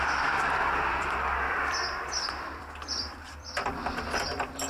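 A small bird chirping, short repeated calls about twice a second, over a hiss that fades away. From about four seconds in, keys and a metal door handle click and rattle in the lock of a wooden door as it is opened.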